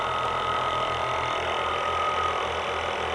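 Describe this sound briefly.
A motor running steadily and loud, with a rapid low throb and a high whine.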